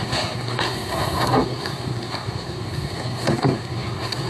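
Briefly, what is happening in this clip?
Rubber door weatherstrip of a Suzuki Celerio being pressed back onto the door-frame flange by hand, with a few scattered sharp clicks and taps.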